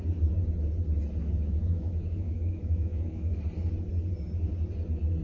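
Passenger elevator car travelling downward between floors: a steady low rumble from the moving car and its drive.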